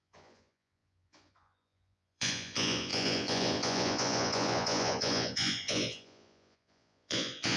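Hammer striking metal at a masonry wall in quick, ringing blows, about three a second. The blows stop about five and a half seconds in and start again near the end, after two faint knocks at the start.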